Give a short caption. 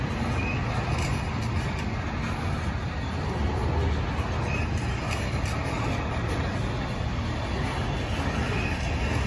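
Intermodal freight train's stack cars and trailer flatcars rolling past: a steady low rumble of steel wheels on rail with faint scattered clicks.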